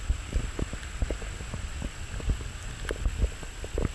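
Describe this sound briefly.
Muffled low rumble with irregular thumps and knocks from a moving GoPro Hero 3 Black in its housing.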